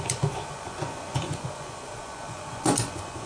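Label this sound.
plastic toy pieces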